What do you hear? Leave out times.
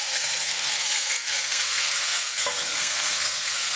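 Hot oil and spiced masala sizzling steadily in a kadhai as boiled, crumbled potatoes are stirred in with a steel spatula, with a few light knocks of the spatula against the pan.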